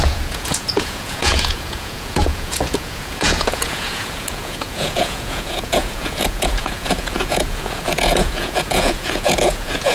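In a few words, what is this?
knife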